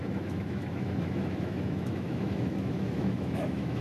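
Steady, loud drone of the Eschlböck Biber 84 high-volume wood chipper and its truck running, heard from inside the crane operator's cab.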